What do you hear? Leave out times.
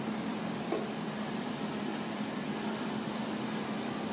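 Universal P5000 semi-automatic volumetric liquid filling machine cycling through its doses.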